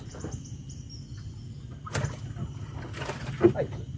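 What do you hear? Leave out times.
Birds chirping faintly.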